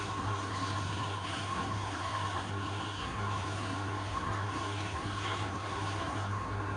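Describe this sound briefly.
Wood lathe running steadily, a low hum with a steady whine over broad noise, while the hollow wooden cylinder spins against a hand-held turning tool.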